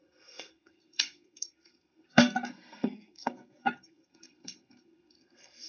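A sip from a white ceramic bowl of chili soy sauce, with small mouth clicks. About two and a half seconds in comes a quick cluster of four sharp knocks and clinks, the first the loudest, as the bowl is set down on the table.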